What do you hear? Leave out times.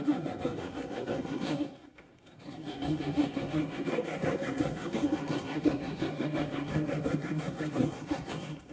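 Handsaw cutting through cedar kayak strips, trimming their ends close to the hull's stem.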